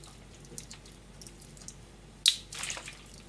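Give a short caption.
Raw shrimp being peeled by hand in a stainless steel bowl: small wet clicks and crackles of shell.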